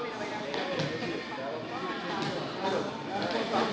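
Overlapping voices of people in a large gym, with a few short, sharp knocks from weights or equipment, two of them in quick succession near the end.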